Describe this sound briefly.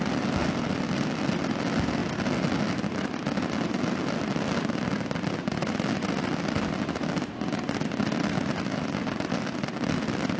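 Fireworks display at full barrage: a dense, continuous rattle of shell bursts and crackling.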